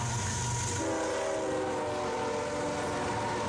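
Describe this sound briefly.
Freight locomotive's air horn, several notes sounding together, blown in five long blasts as the train approaches, over the steady low rumble of its diesel engines.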